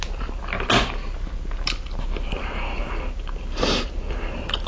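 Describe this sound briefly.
Close-miked eating sounds: chewing, crunching and biting, with short clicks of cutlery against a glass bowl.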